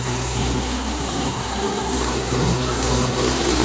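Mahindra 575 DI tractor's four-cylinder diesel engine running steadily as it drives along a rough dirt track.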